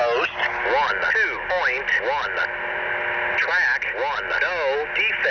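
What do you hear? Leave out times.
A voice transmission over a handheld railroad scanner radio, narrow and tinny.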